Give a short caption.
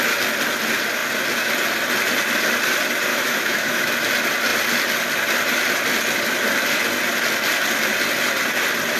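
Self-powered dog treadmill (mill) running steadily as a dog trots on it: a continuous rumbling whir of the curved belt rolling over its rows of wheels.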